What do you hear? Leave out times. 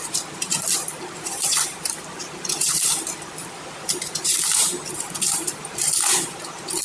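Kitchen knife slicing an onion on a plastic cutting board.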